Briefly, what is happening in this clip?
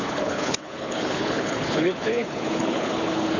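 Street traffic with a motor vehicle accelerating away through its gears.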